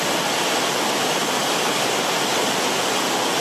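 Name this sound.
river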